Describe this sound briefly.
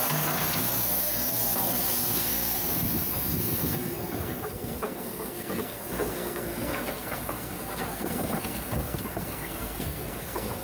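High-pressure water sprayer hissing steadily as crust is blasted off a fishing boat's hull.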